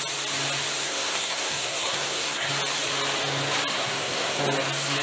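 Pressure washer spraying water over an old Lister stationary engine: a steady hiss of spray, under a low hum that swells and fades about once a second.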